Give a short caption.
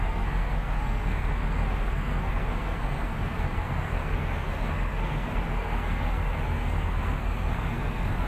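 Steady low drone of a passenger ferry underway, the ship's engines humming under an even rushing noise of wind and water.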